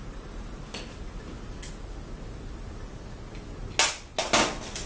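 Hand screwdriver driving small screws into a sheet-steel cabinet door panel: a few faint clicks, then a loud metallic clack and scrape about four seconds in.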